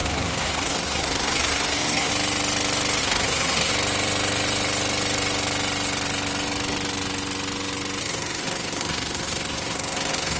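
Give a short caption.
Small overhead-valve single-cylinder lawn mower engine running steadily on gasoline vapor, drawn through a jar of gasoline-soaked socks instead of liquid fuel.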